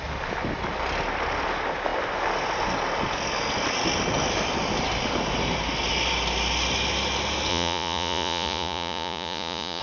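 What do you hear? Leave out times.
Rollback tow truck's diesel engine pulling away loaded with a box truck on its deck, a steady low rumble that fades as the truck drives off.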